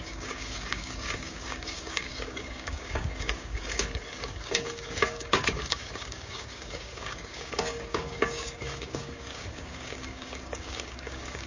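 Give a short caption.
Wooden spoon stirring and scraping around a stainless steel pot, with irregular light clicks against the metal, over a faint sizzle of butter and brown sugar melting into a syrup.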